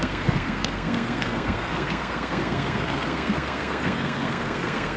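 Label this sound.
stream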